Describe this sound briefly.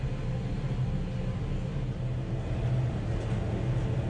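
Steady low drone of a running vehicle.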